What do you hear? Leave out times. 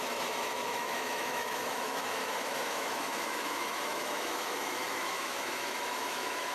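Handheld hair dryer with a concentrator nozzle attachment running steadily, a strong rush of air with a faint whine in it, used to blow wet acrylic pour paint across a canvas.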